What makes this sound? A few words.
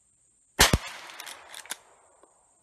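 rifle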